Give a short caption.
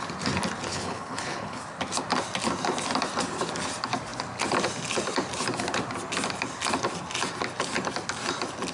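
Hand screwdriver driving a screw back into a car door's inner panel: small, irregular clicks and ticks as the screwdriver turns in the screw head.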